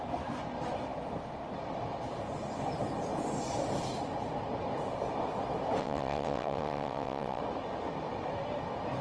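Bhubaneswar Rajdhani Express with Tejas coaches running past close by at speed: a loud, steady noise of coaches and wheels on the rails.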